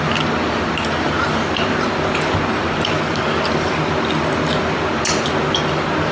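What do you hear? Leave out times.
Hot wings being eaten by hand: scattered small wet clicks and smacks of chewing, lip smacking and finger licking, a few sharper ones standing out, over a steady low hum.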